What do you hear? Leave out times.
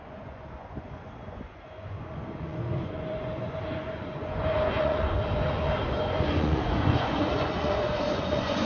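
Airbus A320neo jet airliner on final approach passing low overhead, its engines whining and rumbling at approach power.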